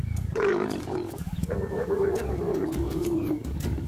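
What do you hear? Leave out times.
A pair of leopards growling and snarling while mating: long, wavering growls.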